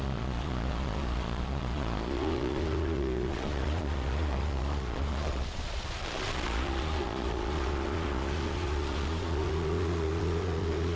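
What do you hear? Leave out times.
Motorboat engine running under way.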